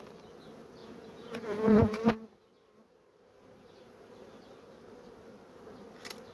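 Honey bees humming around an open hive, with one bee buzzing loudly right past the microphone about one and a half seconds in. The colony is a little agitated from having its frames pulled.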